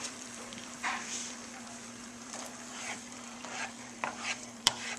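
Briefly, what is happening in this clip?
Beaten eggs with shredded cheese sizzling in a nonstick frying pan as they are stirred. The utensil scrapes and knocks against the pan several times over the steady sizzle.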